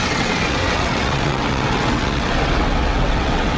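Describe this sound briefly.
London double-decker buses pulling away and driving past amid street traffic, with a steady engine rumble.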